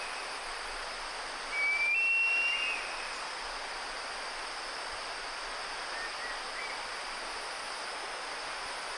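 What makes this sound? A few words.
eagle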